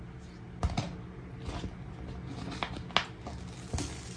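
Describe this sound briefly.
Small plastic toy kitchen pieces being handled, giving a scattered run of light clicks and taps.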